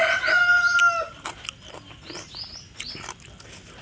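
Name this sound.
rooster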